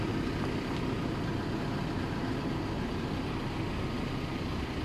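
A steady low mechanical hum.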